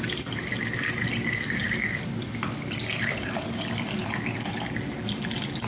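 Milk pouring in a thin stream into a clear 24-ounce blender cup full of frozen fruit: a faint trickling with scattered small clicks.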